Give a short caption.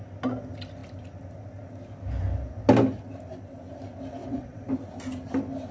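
Wire whisk clinking and scraping against a metal pan, with irregular clicks and a few sharper knocks, as milk is whisked into a butter-and-flour roux to make a white sauce.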